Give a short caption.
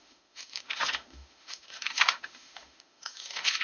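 Bible pages being turned.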